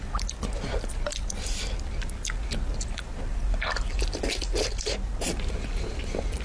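Close-miked mouth sounds of eating spicy noodles and tofu with chopsticks: biting and chewing, with many short mouth clicks throughout, over a steady low hum.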